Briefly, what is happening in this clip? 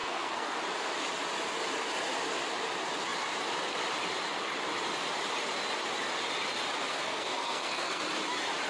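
Steady, loud rushing noise with no break and no clear engine note.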